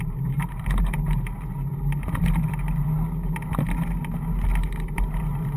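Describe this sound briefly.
Dog scooter's wheels rolling over a tarmac park path as a dog pulls it along: a loud, steady low rumble with scattered clicks and knocks.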